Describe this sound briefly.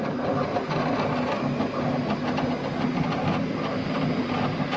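Bambu Lab X1-Carbon 3D printer printing in its fast sport speed mode: a steady hum of fans and motors under a rapid, uneven clatter of clicks as the toolhead darts about.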